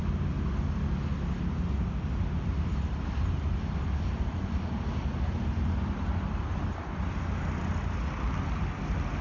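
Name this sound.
train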